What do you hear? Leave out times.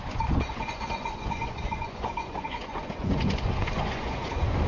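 E-mountain-bike riding down a rough grassy trail: a continuous rumble of tyres, jolts and wind on the bike-mounted microphone, with a steady high whine throughout.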